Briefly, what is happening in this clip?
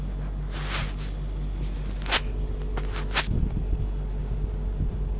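Handling noise: a few short clicks and rustles as goods and the phone are handled, over a steady low hum.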